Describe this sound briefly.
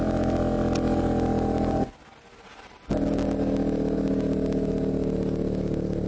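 Two 10-inch Nitro BMW-3710 subwoofers in a sealed enclosure playing a loud low bass test tone, thick with buzzing overtones.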